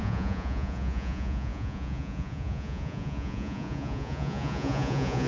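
Road traffic: a steady low rumble, with one vehicle's engine growing louder and passing about four and a half seconds in.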